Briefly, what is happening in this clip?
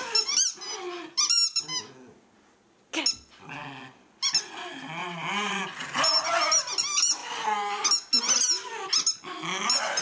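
A corgi and a Shiba Inu growling in play as they tug at a toy between them.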